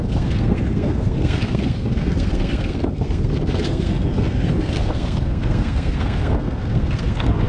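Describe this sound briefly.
Strong wind buffeting the microphone over choppy lake water splashing around an inflatable kayak as it is paddled, with irregular splashes.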